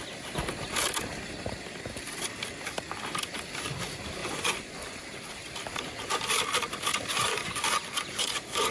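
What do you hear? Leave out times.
Thin split-bamboo strips rustling and clicking softly against each other as they are woven by hand, with scattered faint ticks.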